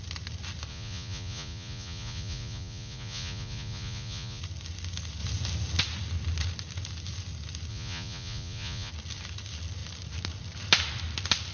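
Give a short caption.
Sausage sizzling on a grill grate over glowing charcoal.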